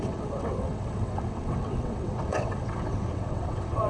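Slowpitch softball bat hitting a pitched ball: a single sharp crack about two and a half seconds in.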